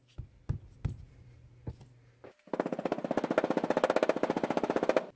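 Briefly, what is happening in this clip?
Rubber mallet ramming oil-bonded casting sand down into a wooden moulding flask: a few separate knocks.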